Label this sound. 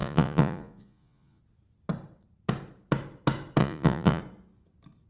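chisel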